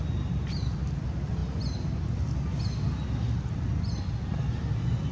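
Steady low outdoor rumble with four short, high chirps, each falling in pitch, about a second apart.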